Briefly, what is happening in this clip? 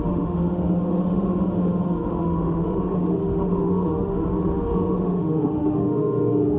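Engine and ZF automatic transmission of a New Flyer C40LF city bus, heard from inside the cabin, its pitch rising and falling with speed as the bus drives.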